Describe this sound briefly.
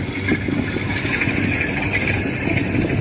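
Kubota rice combine harvester's diesel engine running steadily under load while it cuts and threshes rice, a steady low engine note with mechanical clatter over it.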